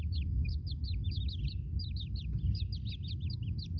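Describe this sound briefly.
Kingfisher nestlings begging: a dense, unbroken stream of rapid, high-pitched chirps, the sign of hungry chicks calling for food. A steady low rumble runs underneath.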